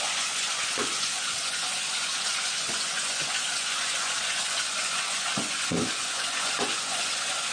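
Bathtub faucet running steadily, water hissing into the tub, with a few brief knocks, the loudest about five and a half seconds in.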